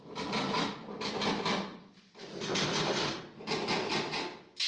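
A hand blade tool scraping and cutting along the edge of a wooden door panel in quick repeated strokes. The strokes come in two spells of about two seconds, with a single short stroke near the end.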